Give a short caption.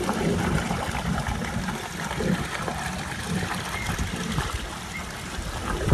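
Water trickling and gurgling steadily in a swimming pool churned by moving water.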